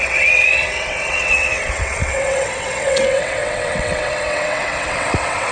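Radio-controlled model excavator's electric motor whirring steadily as it digs and loads soil, with a louder rising whine about half a second in.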